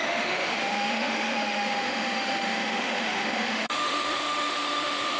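Ninja Creami ice cream maker spinning a frozen pint of protein ice cream base on its Lite Ice Cream setting: a loud, steady whirring whine. The whine rises in pitch as the blade spins up, then switches abruptly to a different steady pitch about three and a half seconds in.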